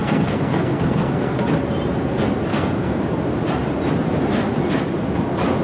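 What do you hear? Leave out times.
Paper-mill wood-handling conveyors running: a steady, loud, rolling rattle of rollers and belts, with scattered sharp knocks as pulpwood billets strike the steel rollers and chute.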